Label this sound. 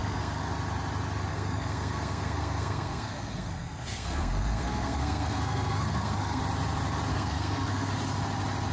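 rolloff truck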